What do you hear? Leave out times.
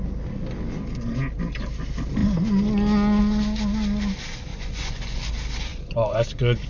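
A man biting and chewing crispy fried chicken wings.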